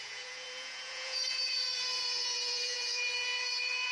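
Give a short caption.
CNC router's spindle motor running with a steady high whine while its bit engraves lettering into wood, over a scratchy cutting rasp.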